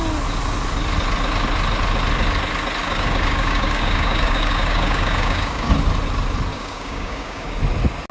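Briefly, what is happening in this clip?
Idling trucks and buses in a stalled traffic jam.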